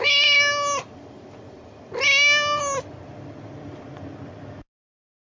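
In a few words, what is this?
cat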